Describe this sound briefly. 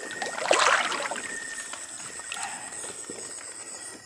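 Shallow river water splashing and sloshing as someone moves through it.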